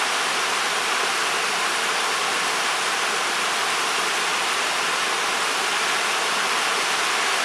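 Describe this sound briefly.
River water running fast over a shallow, rocky riffle: a steady, even rush of flowing water with no breaks.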